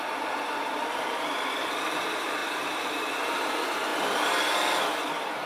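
HG P408 RC Humvee running on its stand: a steady engine-like drone with a whine that climbs slowly in pitch, peaks and grows loudest about four and a half seconds in, then falls away.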